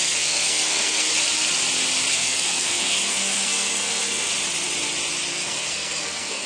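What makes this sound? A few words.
waterfall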